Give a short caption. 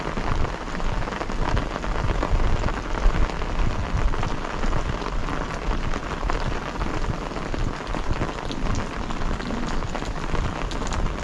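Steady rain falling.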